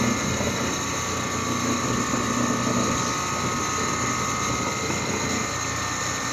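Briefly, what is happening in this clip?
Richpeace large-format CNC sewing machine running as its sewing head stitches and travels along the gantry: a steady mechanical hum with several constant high whining tones.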